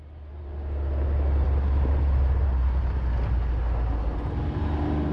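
Kawasaki Mule Pro FXR side-by-side driving along a dirt trail: engine and tyre noise with a heavy low rumble, building over the first second or so and easing slightly near the end.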